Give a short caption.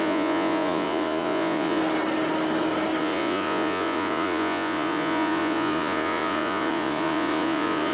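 Bissell 3510 bagged upright vacuum cleaner with a 9-amp motor running steadily on the low carpet-height setting, its brush roller bearings freshly greased so there is no scraping.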